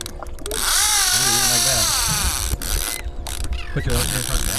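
Conventional saltwater fishing reel working under load, ratcheting, with a wavering whine of line running off against the drag about a second in that lasts about a second, as a fish pulls on the line.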